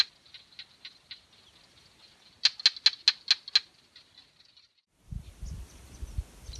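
Barking geckos calling at night: two bouts of sharp clicking chirps, about five a second. About five and a half seconds in this gives way to low rumbling thumps and a fast, high buzzing trill.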